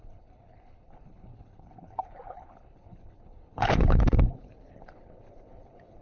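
Sea water sloshing around a camera held at the surface, with one loud, short splash about four seconds in as a wave washes over the lens.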